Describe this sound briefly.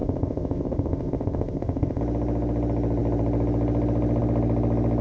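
2022 Toyota GR86's 2.4-litre flat-four idling through catless Tomei unequal-length headers and a Remark axle-back.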